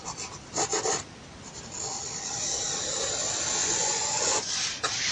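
Graphite pencil scratching on paper: two short strokes about a second in, then one long, steady stroke of about two and a half seconds, drawing a line.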